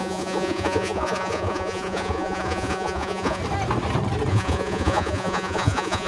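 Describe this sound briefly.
Big Thunder Mountain Railroad mine-train roller coaster running along its track at speed: a steady loud rumble and rush of air.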